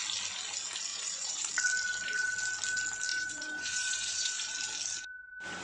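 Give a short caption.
Batter-coated baby potatoes deep-frying in hot oil in a kadai.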